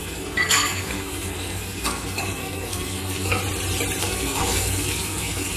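Chopped small onions and green chillies sizzling steadily in hot coconut oil in a clay pot, stirred by a wooden spatula that scrapes against the pot, with one sharper knock about half a second in.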